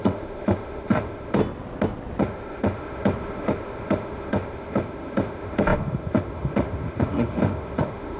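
Light hammer taps on a rolled strip of lead, flattening one side into a wedge, about two taps a second and stopping shortly before the end.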